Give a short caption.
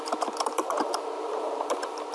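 Typing on a computer keyboard.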